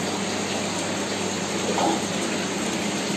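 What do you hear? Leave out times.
Steady rush of fish-tank aeration: air stones bubbling in the water, with a low steady hum underneath.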